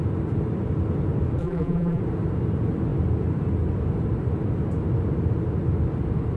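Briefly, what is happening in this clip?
Steady drone of a jet airliner heard from inside the passenger cabin: a low rumble of engines and airflow with a faint steady hum, unchanging throughout.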